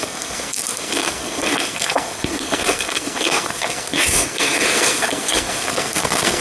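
Close-miked chewing of crisp, juicy bilimbi fruit (belimbing wuluh) dipped in sambal: irregular wet crunches and mouth clicks, with one louder crunch about two-thirds of the way through.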